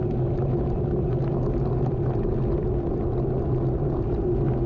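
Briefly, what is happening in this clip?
Gravel bike rolling fast on a gravel road, heard through a camera mounted on the bike: a steady rumble from the tyres and the rattling frame, with scattered sharp ticks of gravel.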